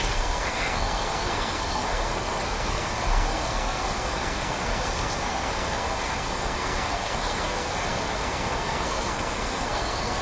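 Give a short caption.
Outdoor woodland ambience.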